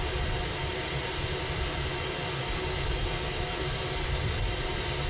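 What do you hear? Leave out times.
Glassblowing bench torch burning steadily, a constant rushing noise with a rumbling low end and a faint steady hum beneath it.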